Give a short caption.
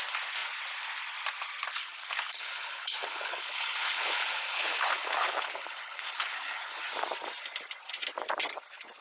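Hand tools working on a motorcycle's rear axle nut while it is tightened down.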